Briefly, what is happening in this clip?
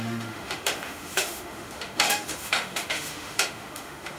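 Short, irregular metal clicks and clinks of a bicycle front wheel being handled and set into the fork, the axle and its fittings knocking against the fork ends.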